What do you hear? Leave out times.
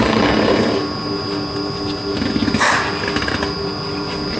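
Hofmann monty tyre changer running.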